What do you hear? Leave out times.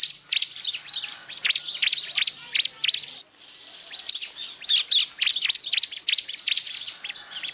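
Bar-winged prinias (ciblek) chattering in a rapid, agitated run of high chirps, almost without pause: the excited 'ribut' call used to lure wild ciblek.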